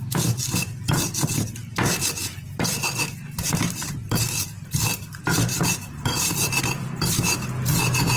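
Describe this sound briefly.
Stone pestle grinding chilies, peanuts and sugar in a stone mortar (ulekan and cobek): a steady run of gritty scrapes and knocks of stone on stone.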